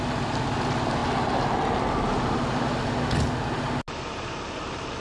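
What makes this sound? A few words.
fire engine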